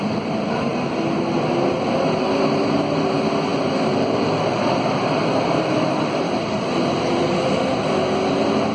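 Scania DC9 diesel engine and its howling radiator fan, heard from inside the bus under way. A steady rumble runs under a whine that rises gently in pitch twice.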